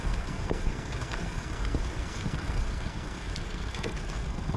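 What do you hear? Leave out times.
Bicycle riding along city streets: a steady rumble of tyres and air on the action camera's microphone, with short sharp ticks and rattles scattered through it.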